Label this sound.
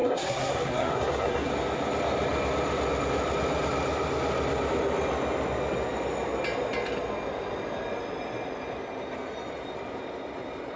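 locomotive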